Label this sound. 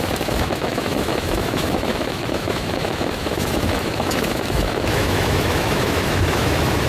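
rain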